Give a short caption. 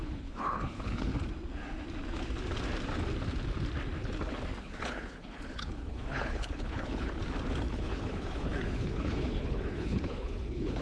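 Wind buffeting the microphone of a mountain bike riding downhill, over a steady rumble of tyres on the trail, with scattered knocks and rattles as the bike goes over bumps.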